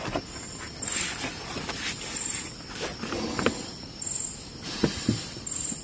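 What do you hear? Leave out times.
Crickets chirping.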